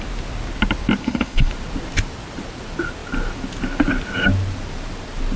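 Scattered small clicks and light knocks close to the microphone, with a faint thin high tone heard briefly twice, at the start and about three seconds in.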